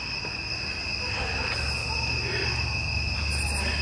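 Crickets chirping steadily in a continuous high trill, with a low rumble underneath that grows a little stronger about halfway through.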